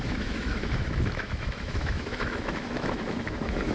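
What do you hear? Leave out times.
Wind buffeting the microphone of a mountain biker's action camera.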